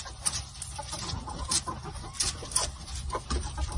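Chickens pecking feed from a galvanized metal treadle feeder: irregular sharp ticks of beaks striking feed and metal, several a second, with faint hen clucking.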